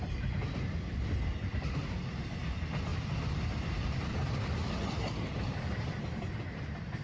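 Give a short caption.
Freight train's loaded intermodal container cars rolling past at close range, steel wheels running steadily over the rails.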